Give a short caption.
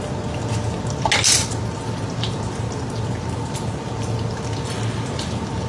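Water dripping and splashing softly as fish are cleaned by hand at a sink.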